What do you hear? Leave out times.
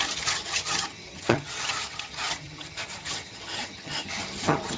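Irregular rubbing strokes on a wooden clock case as stain is worked into it and wiped, broken by a few sharp knocks.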